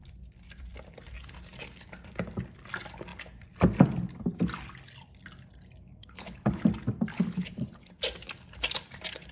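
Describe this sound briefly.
Hands rubbing and squeezing a soaked, softened bar of pink soap in a plastic basin of water: irregular wet squishing and lathering, with splashes and drips of water, louder in some stretches.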